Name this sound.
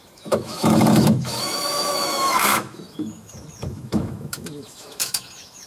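cordless drill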